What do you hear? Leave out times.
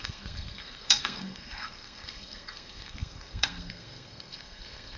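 Steel spoon stirring pork, onions and green chillies in a metal pan over the heat.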